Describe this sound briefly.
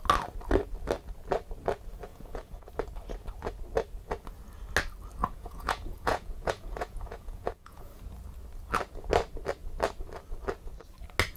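Close-up biting and chewing of eating chalk pieces dipped in wet clay paste: a dense run of crisp crunches and sharp cracks, coming in clusters, with chewing between them.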